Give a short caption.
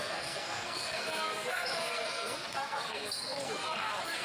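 Basketball game in a large gym: the ball bouncing on the hardwood court among the overlapping voices of players and spectators, all echoing through the hall.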